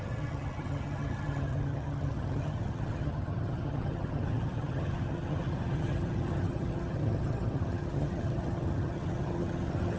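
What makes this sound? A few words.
bus engine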